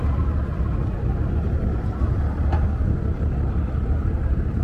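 Steady low rumble of boat outboard engines running close by, with one short click about two and a half seconds in.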